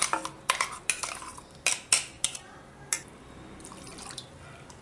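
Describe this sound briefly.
A steel spoon scraping and clinking against a steel mixer-grinder jar and bowl while thick ground dal paste is scooped out.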